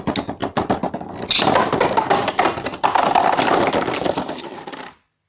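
Beyblade Burst spinning tops clashing and scraping in a plastic stadium: a fast, continuous rattle of hard plastic and metal clicks, with louder clashes about one and three seconds in, stopping abruptly just before the end.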